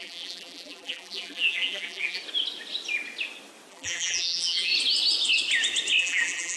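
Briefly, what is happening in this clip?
Many songbirds chirping and twittering together in quick, high calls, a birdsong ambience track.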